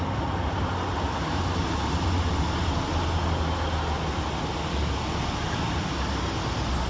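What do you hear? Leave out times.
Two coupled Class 150 Sprinter diesel multiple units running into the station.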